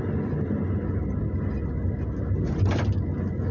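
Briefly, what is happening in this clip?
Cabin of a Luidor-225000 (GAZ-322133) route minibus on the move: a steady engine and road rumble with scattered clicks and knocks from the body.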